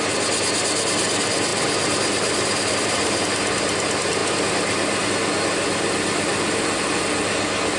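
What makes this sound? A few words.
lathe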